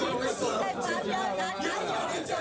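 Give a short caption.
Men arguing heatedly, their voices overlapping.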